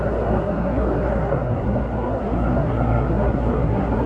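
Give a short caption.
Duewag B80D light-rail car running between stops, heard inside the passenger compartment: a steady rumble of wheels on rail with a faint motor and gear whine that creeps slowly up in pitch.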